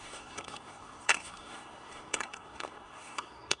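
Handling clicks from a camera lens being fitted to a camera body on a tripod: about five sharp plastic and metal clicks and knocks, spread out with pauses between them.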